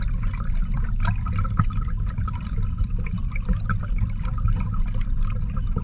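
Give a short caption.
Underwater sound beside a trolled Elgin God's Tooth dodger and God's Tooth spoon kokanee rig: a steady low rumble of water rushing past the camera, with light irregular ticking above it.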